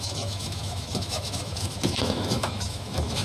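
Cotton swab wet with isopropyl alcohol scrubbing a computer circuit board clean: a faint scratchy rubbing, with one sharper click a little over halfway through.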